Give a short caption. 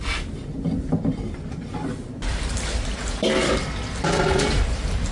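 Rain dripping and running off a roof.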